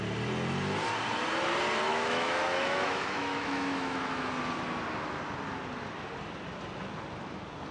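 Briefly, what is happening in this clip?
Sports car engines accelerating hard in three surges, the pitch climbing through the revs each time before falling away, over steady traffic noise.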